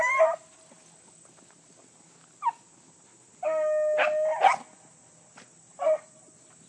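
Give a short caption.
Beagles baying while running a rabbit.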